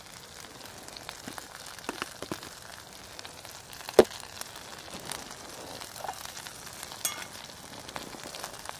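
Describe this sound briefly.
Sausages sizzling and spitting on a hot cast-iron griddle over a wood fire, a steady frying hiss with scattered pops and crackles.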